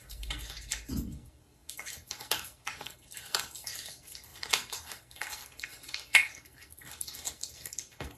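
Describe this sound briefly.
A cat chewing a raw duck foot.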